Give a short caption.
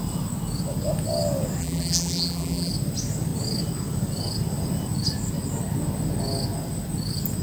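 Spotted doves cooing.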